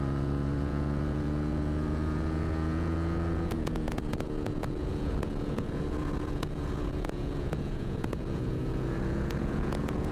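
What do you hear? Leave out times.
Yamaha R15's 155 cc single-cylinder engine heard from the rider's seat while riding, its pitch rising and falling with the throttle and gear changes, over wind rush.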